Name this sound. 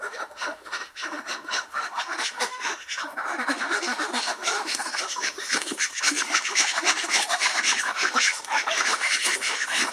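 duck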